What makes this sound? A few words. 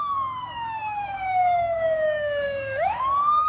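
siren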